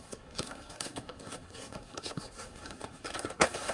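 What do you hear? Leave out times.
Cardboard product box and clear plastic packaging being handled: the box flap is opened and a plastic tray is pulled out. This makes a rustle and scrape with several sharp clicks.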